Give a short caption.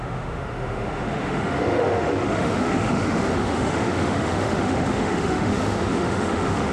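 A train running through a railway station.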